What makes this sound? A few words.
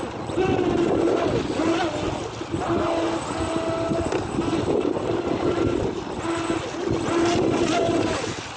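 RC boat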